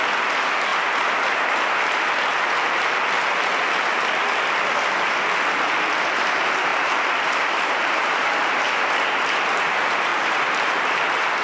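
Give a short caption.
Audience applauding steadily.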